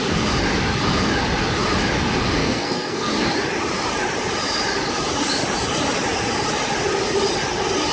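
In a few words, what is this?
freight train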